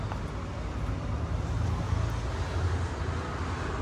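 Steady low rumble of road traffic, with no single vehicle standing out.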